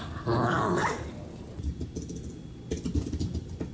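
Two small Lhasa Apso–Shih Tzu–Poodle mix dogs play-growling as they wrestle, a loud rough growl in the first second, followed by scattered light clicks in the second half.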